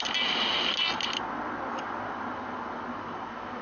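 A quick run of light clinking and rattling clicks for about the first second and a half, then only faint room hiss.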